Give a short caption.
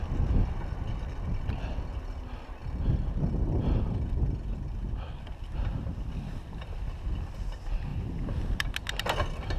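Wind rumbling on an action camera's microphone and the tyre and road noise of a bicycle riding along tarmac. The noise is steady.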